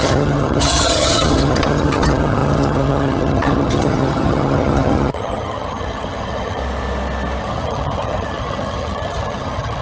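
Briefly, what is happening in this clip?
Vimek 404 SE small forest harvester working, its diesel engine running steadily under about six bursts of loud noise and a few sharp knocks from the harvester head as it cuts and feeds a small tree.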